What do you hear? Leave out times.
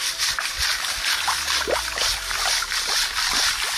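Round metal fossicking sieve being shaken and swirled in shallow river water, washing sand through its mesh.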